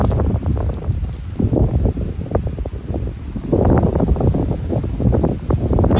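Wind buffeting the microphone in an uneven low rumble, with scattered rustles and small clicks. A louder gust comes a little past the middle.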